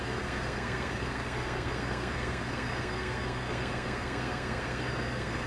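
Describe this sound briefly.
KiHa 40 diesel railcar's engine idling steadily while the railcar stands at the platform.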